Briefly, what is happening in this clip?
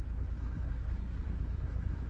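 Subaru WRX being driven, a steady low engine and road rumble.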